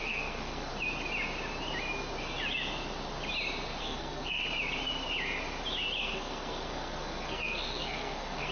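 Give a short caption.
Birds chirping continuously in many short, quick notes over a steady background hiss.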